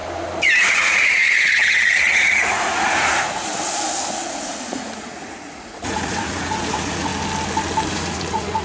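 Rimac Nevera's tyres squealing as they spin, starting about half a second in and lasting about two seconds, then fading to a lower hum. After a sudden change, a steady hum with a broken, mid-pitched tone repeating near the end.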